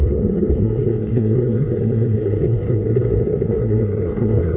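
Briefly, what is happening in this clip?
Steady low rumble of a boat engine, with faint steady tones above it.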